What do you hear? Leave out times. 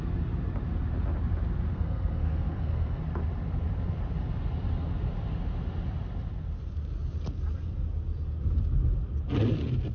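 Road noise heard inside a moving car's cabin on a wet, slushy freeway: a steady low rumble of tyres and engine.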